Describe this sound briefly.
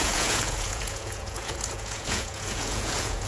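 Packaging being handled and pulled apart as a parcel is unwrapped.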